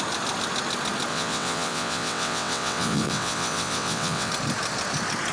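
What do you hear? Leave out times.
BMW E46 325i's 2.5-litre inline-six (M54) idling, with a fast, steady tick from the engine that the owner suspects is a lifter.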